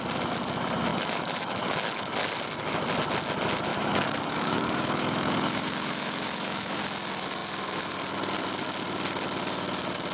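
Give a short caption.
Motorcycle engines running at low road speed, the revs rising and falling a few times, under a steady rush of noise.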